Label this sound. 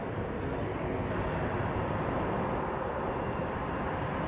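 jet airliner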